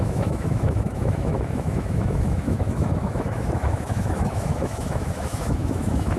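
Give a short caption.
GWR Small Prairie tank locomotive 5542 running along the line, heard from its cab, with wind buffeting the microphone. A loud, steady rush of wind and running noise with no break.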